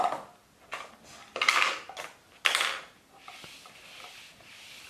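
Small plastic bottles, tubes and plastic wrapping handled by a baby monkey on a wooden floor: four short clattering, crinkling bursts in the first three seconds, then a soft steady rubbing sound.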